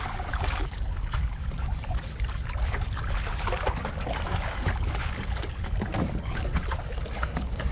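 Small waves lapping and splashing against shoreline rocks in an irregular patter, over a steady low rumble.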